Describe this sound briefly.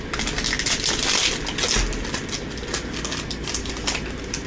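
Foil Yu-Gi-Oh booster pack wrapper crinkling and tearing as it is opened by hand, in a run of irregular crackles.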